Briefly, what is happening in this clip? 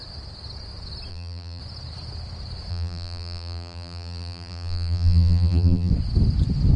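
Crickets trilling in a steady, high-pitched chorus.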